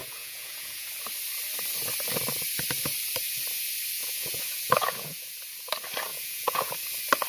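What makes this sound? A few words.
frying food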